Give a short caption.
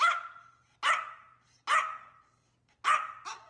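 Yorkshire terrier barking in a tantrum.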